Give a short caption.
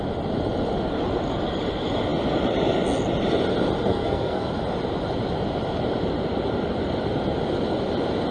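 Surf breaking and washing over a flat rock ledge, with wind on the microphone.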